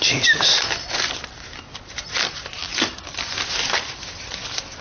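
Paper banknotes being handled and peeled off a wad: a handful of short, crisp rustles and snaps spaced through the moment.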